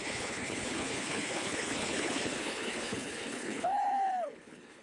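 Anar (flowerpot fountain firework) hissing as it sprays sparks, growing steadily louder, then stopping abruptly about four seconds in. A loud, brief high-pitched call follows and falls away at the end.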